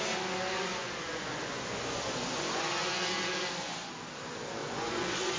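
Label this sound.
racing engine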